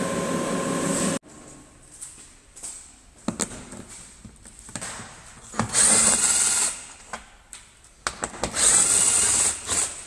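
A car lift's motor running steadily and cutting off sharply about a second in. Then a few knocks on a plastic engine undertray and two bursts of about a second each from a cordless power drill/driver, taking out the undertray's fasteners.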